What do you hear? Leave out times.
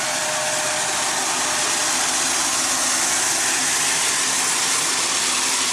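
Two GE diesel-electric locomotives, a GEU-40 leading and an AGE-30 behind, passing close by as they haul a container train away from the station. Their engines and wheels make a loud, steady noise.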